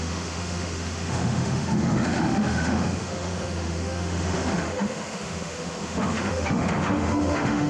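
Komatsu PC210 excavator's diesel engine running steadily, with rocks scraping and knocking against the bucket as it works the rock pile. The knocking comes thickest in the last couple of seconds.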